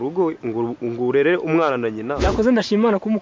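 A man talking, with one brief low thud about two seconds in.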